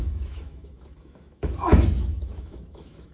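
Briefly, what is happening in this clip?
Boxing gloves punching a hanging heavy bag.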